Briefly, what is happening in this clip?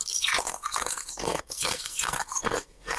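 Close-miked crunching and chewing of chunks of ice.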